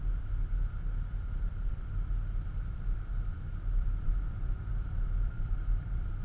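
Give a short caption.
Steady cabin noise of an Audi SQ7 4.0 TDI V8 diesel cruising at about 110 km/h: an even low rumble of engine, tyres and road, with a faint steady hum above it.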